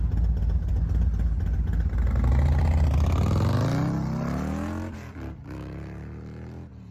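Harley-Davidson Road Glide's 131 cubic inch Stage 4 V-twin, running through Bassani headers, pulling away: a heavy rumble, then the engine note rises in pitch as it accelerates, dips at a gear change about five seconds in, and fades as the bike rides off.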